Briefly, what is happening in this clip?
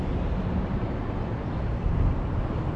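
Road traffic on a city street: cars driving past over a steady low rumble.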